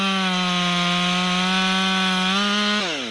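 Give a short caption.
Gas chainsaw at full throttle cutting through a pine trunk. Its pitch sags briefly under load a few times as the chain bites.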